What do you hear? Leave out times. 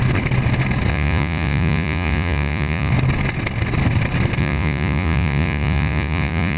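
2013 Mercedes SL 500's twin-turbocharged V8 engine and exhaust running loudly as the car drives along.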